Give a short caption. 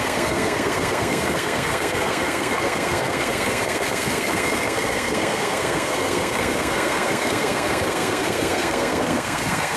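Motorcycle engine running steadily while riding along.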